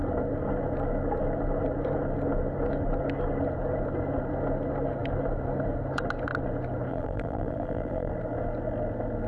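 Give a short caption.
Steady traffic noise from a queue of cars in a jam, engines running, with a steady low hum under the hiss of a wet road.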